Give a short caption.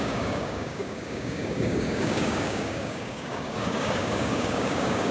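Surf breaking and washing up a sandy beach.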